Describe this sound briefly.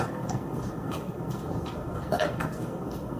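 Jindo mix dog chewing and gnawing a treat: a scatter of faint wet clicks and crunches.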